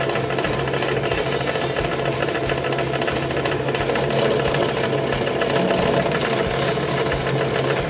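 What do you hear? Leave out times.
Benchtop drill press motor running steadily, its bit drilling holes through stacked plywood pieces.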